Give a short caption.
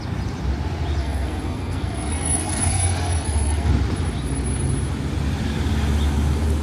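City street traffic.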